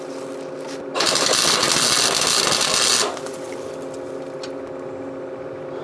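Electric arc welding crackling in two bursts, welding a nut to the inside of a car frame through slots cut around the bolt hole. The first burst stops just after the start and the second runs for about two seconds from about a second in. A steady hum fills the gaps.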